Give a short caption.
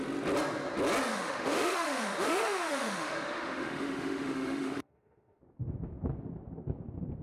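Suzuki GSX-R 750 inline-four with an aftermarket carbon-fibre exhaust idling.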